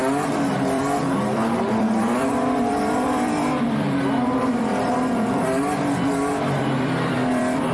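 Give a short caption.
Drift cars' engines revved hard over and over, their pitch rising and falling again and again, several engines overlapping.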